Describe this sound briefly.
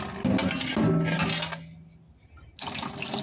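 Kitchen tap running into a stainless-steel sink while something is rinsed under the stream, with a few knocks.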